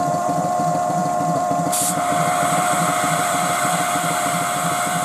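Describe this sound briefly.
Tobu 8000-series train's underfloor electric air compressor, the older D3-FR type, running steadily: a fast low chugging from the pistons under a steady motor whine.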